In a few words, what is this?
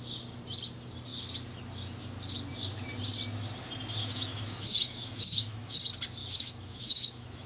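house sparrow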